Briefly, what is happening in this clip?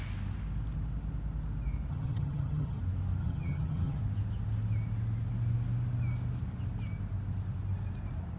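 Outdoor ambience: a small bird chirping repeatedly in short high chirps over a steady low rumble.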